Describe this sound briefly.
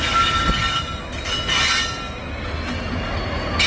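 Train wheels rolling on rail, with a dense low rumble and thin high-pitched wheel squeal.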